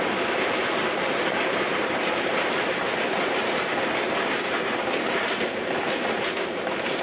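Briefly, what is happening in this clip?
Loaded coal wagons of a long freight train rolling past, steel wheels clicking over the rail joints in a steady rumble.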